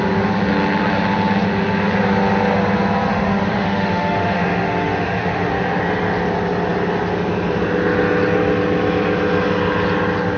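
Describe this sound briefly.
Powered paraglider's paramotor engine and propeller droning steadily overhead, the pitch shifting slightly as it flies; late on the pitch rises a little and holds.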